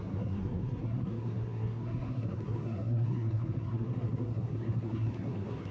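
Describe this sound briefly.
A semi-truck's diesel engine and tyre noise droning steadily inside the cab at highway speed.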